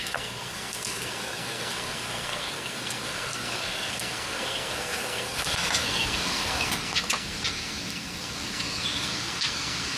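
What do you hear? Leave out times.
Scattered sharp cracks and snaps of bark and twigs as an African elephant strips and chews bark from a tree, irregular and faint over a low outdoor hiss.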